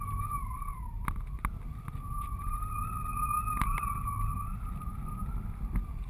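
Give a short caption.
Wind buffeting a GoPro mounted on a kitesurfing kite's strut in flight: a steady low rumble with a thin, wavering whistle that rises and falls in pitch and comes and goes.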